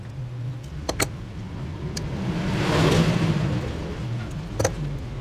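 Wire being handled and worked with hand pliers: a few sharp clicks and snips, and a rustling swell about two and a half seconds in, over a steady low hum.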